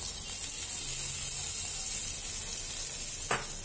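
Hot ghee tempering with mustard seeds, dals and curry leaves sizzles as it is poured onto cold curd rice: a steady hiss that eases toward the end. A short knock comes near the end.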